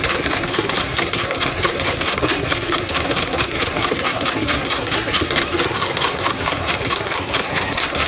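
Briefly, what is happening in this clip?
Vintage Lister stationary engines running with a rapid, even beat that goes on steadily throughout.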